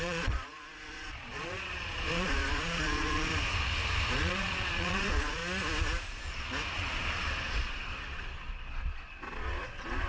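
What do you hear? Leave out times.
Yamaha YZ250 two-stroke motocross engine racing, its revs climbing and falling again and again as the rider works the throttle and gears, with wind rumbling on the on-board camera's microphone.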